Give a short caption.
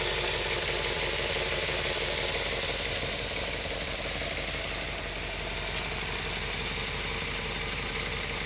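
1979 Mercedes-Benz 450SL's 4.5-litre V8 idling steadily, heard up close with the hood open.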